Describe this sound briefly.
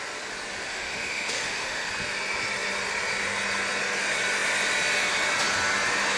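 PVC shoe moulding machinery running: a loud, steady hiss with a low hum underneath.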